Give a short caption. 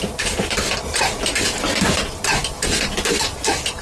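Irregular light clicks and ticks as a plastic oil bottle is squeezed and its nozzle worked against the metal shafts and linkages under a 1956 Singer 201K sewing machine, oiling the dry mechanism.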